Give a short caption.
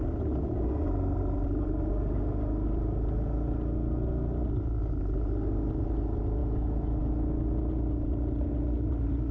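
Royal Enfield motorcycle engine running steadily at road speed.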